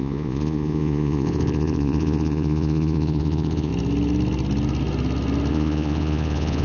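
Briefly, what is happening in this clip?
A pickup truck's engine revving up and down over and over while it pulls against a compact tractor on a tow rope, over the steady running of the tractor's engine.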